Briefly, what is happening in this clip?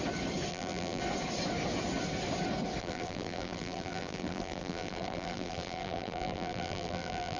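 Level-crossing alarm bell ringing in a steady repeating ding, while a Tobu 200 series limited express electric train rolls slowly past over the station approach tracks.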